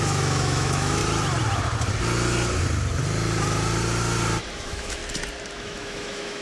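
Honda Transalp 650 V-twin engine running while riding, its pitch rising and falling with the throttle, then stopping suddenly about four and a half seconds in. After that, quieter handling sounds with a few light clicks.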